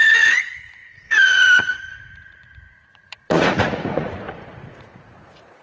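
Small three-stage whistle rocket (Triller-Rakete) finishing its whistling climb: two short shrill whistles, each dropping slightly in pitch, the second lower than the first. About three seconds in, the star bouquet bursts with a sudden bang that fades out over about two seconds.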